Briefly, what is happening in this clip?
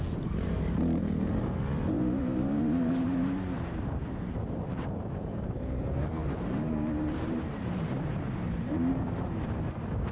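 Motocross bike engine revving up and down over and over as it is ridden around a dirt track, its pitch rising and falling with each throttle opening and gear change. A high rushing hiss comes and goes along with it.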